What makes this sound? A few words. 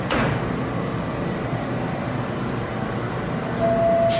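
subway door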